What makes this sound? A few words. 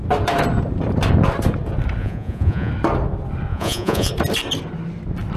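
car hauler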